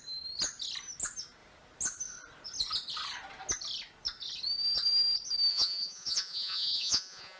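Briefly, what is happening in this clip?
Golden lion tamarins calling: a rapid run of high, chirping squeaks.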